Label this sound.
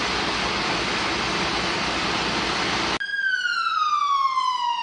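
siren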